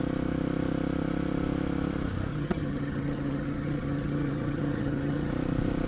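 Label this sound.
motorcycle engine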